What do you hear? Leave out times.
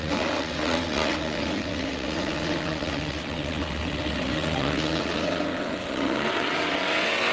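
Chevrolet pickup's stock gasoline engine at full throttle, pulling a weight-transfer sled.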